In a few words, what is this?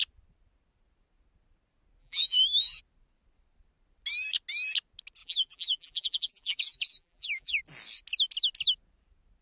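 goldfinch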